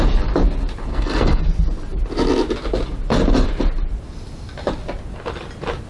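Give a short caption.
Hard plastic parts of a vintage Janome sewing machine being handled: the clip-on flatbed extension tray is pulled off around the free arm, scraping, knocking and rattling.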